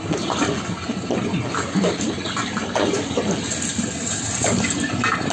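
Water splashing and trickling in a small fish pond, with scattered little splashes at the surface.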